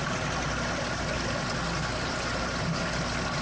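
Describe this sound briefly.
Steady hum and rush of water from saltwater aquarium pumps and filtration, running without a break.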